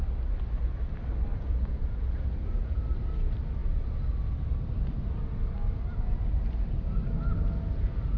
Botanic Garden, Nantes, France - (604) Botanic garden atmosphere
Botanic garden binaural atmosphere.
recorded with Soundman OKM + Sony D100
sound posted by Katarzyna Trzeciak